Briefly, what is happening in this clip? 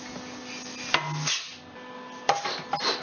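A steel backhoe swing pivot being swung by hand on its welded base, giving many sharp metal knocks and clanks.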